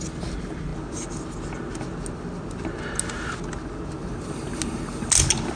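Small hard-plastic toy parts being handled: faint rubbing and light ticks as tiny pegged-on guns are worked off a plastic action figure, then one sharp plastic click near the end.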